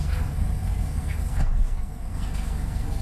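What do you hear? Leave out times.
Restaurant kitchen noise: a steady low hum and running water.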